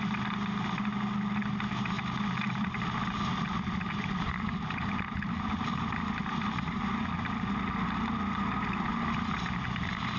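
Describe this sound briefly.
Jet boat engine running steadily under way on the river.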